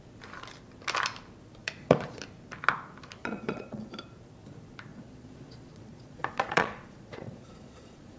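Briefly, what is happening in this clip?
Small crisp cookies clattering against each other and the sides of a clear jar as they are dropped in and pushed down with a plastic scoop, in a string of light knocks and rattles.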